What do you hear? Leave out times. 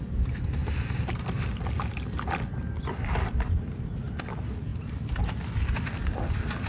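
Hands crumbling and squeezing clumps of damp soil into muddy water in a plastic tub: irregular gritty crunching and crackling, with a steady low rumble underneath.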